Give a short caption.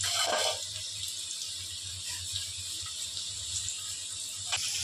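Sliced onions sizzling steadily in hot oil in a metal pot.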